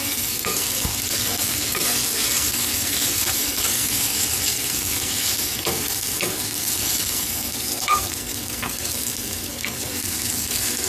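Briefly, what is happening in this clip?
Yakisoba noodles, cabbage and carrot sizzling in a hot frying pan as they are stirred and tossed with a wooden spatula: a steady frying hiss with occasional sharp taps of the spatula against the pan.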